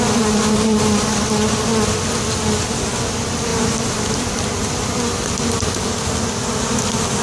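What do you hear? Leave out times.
Honeybee swarm buzzing as a steady low hum with an overtone above it. A few brief hissy noises cut across it.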